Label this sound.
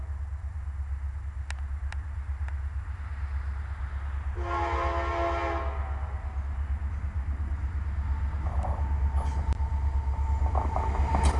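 freight train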